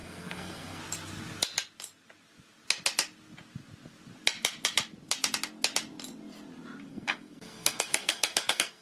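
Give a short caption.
Bursts of quick hammer blows on wood, a claw hammer tapping chair parts together to seat the mortise-and-tenon joints of a wooden chair frame, several fast strikes to each burst with pauses between.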